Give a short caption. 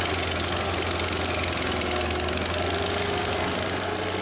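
Stump grinder's engine running steadily while its toothed cutter wheel grinds into an oak stump, spraying wood chips.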